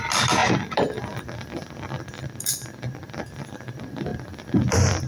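Glass test tube and lab gear being handled on the bench: a few light clinks and knocks in the first second, then one sharper knock near the end.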